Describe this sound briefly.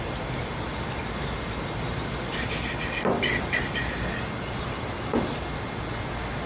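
Two sharp knocks.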